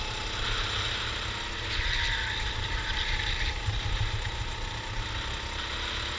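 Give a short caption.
Cadet racing kart engine running at speed, its pitch slowly rising and falling as the kart brakes and accelerates, over a steady low rumble.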